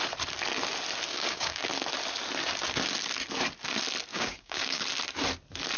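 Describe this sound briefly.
Glue-based slime being squeezed and pressed by hand, making dense crackling and crinkling sounds, with short pauses between the harder presses.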